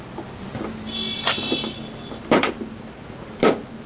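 Clicks and knocks of angle-grinder parts and a screwdriver handled on a workbench during disassembly. A brief high metallic ring sounds around a light click about one and a half seconds in, then come a louder double knock about halfway and a single sharp knock near the end.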